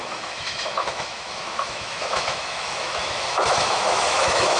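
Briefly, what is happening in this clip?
KiHa 40 diesel railcar running along the line, its wheels clicking over the rail joints.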